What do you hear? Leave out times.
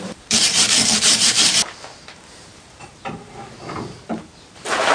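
Stick (arc) welder crackling and sizzling in repeated short runs as the electrode arc is struck and broken, welding the edge of a stacked steel billet for pattern-welded steel. A low steady hum fills the pauses between runs.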